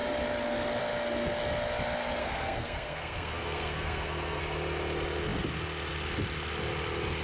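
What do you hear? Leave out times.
Small outboard motor on a boat running steadily under way.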